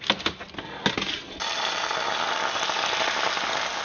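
A few light metal clicks and clatters of a baking sheet going onto an oven rack, then from about a second and a half in a steady sizzle of liquid plant-based egg (JUST Egg) in a hot oiled frying pan.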